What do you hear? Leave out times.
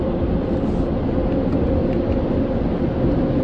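Steady low rumble with a constant mid-pitched hum, heard from inside a car cabin: the idling car and the car wash tunnel's machinery.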